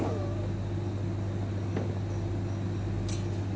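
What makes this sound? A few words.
hum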